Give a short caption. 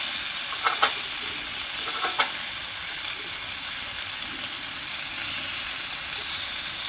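Food sizzling steadily as it fries on a hot cooking surface, with occasional sharp taps and scrapes of a cooking utensil.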